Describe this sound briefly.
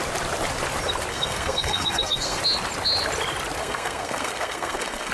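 Steady wash of sea water with birdsong laid over it.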